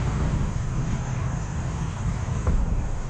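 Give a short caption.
Steady low rumble of road traffic, with vehicles passing in swells and wind on the microphone.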